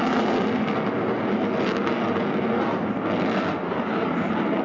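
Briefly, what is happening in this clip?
Twin jet engines of a Sukhoi Su-35 fighter, a loud, continuous roar as it manoeuvres overhead. The roar swells and eases in level.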